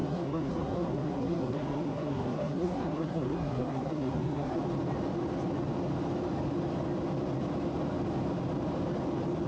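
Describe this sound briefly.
Steady cabin noise of a Boeing 737 in flight: the engines and the airflow over the fuselage make a continuous low drone that does not change.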